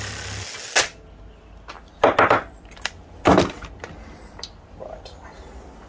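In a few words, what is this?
reciprocating saw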